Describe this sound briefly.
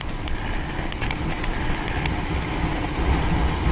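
2017 Honda CRF450R's single-cylinder four-stroke engine running under way on a dirt trail, heard from the bike itself with wind rumble on the microphone. Its pitch wavers up and down with the throttle.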